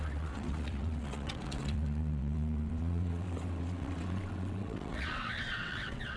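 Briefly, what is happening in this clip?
A car engine running hard, its pitch rising slowly.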